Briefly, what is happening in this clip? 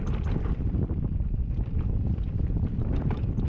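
Wind rushing over the microphone of a camera riding on a full-suspension mountain bike descending a dirt trail at speed, with steady tyre rumble and frequent rattles and knocks from the bike over bumps.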